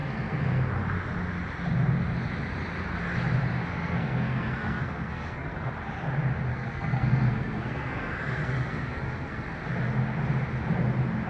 berlin, baumschulenweg: neben autobahnbrücke - borderline: berlin wall trail, close to highway bridge
traffic noise close to the bridge
borderline: september 24, 2011
Berlin, Germany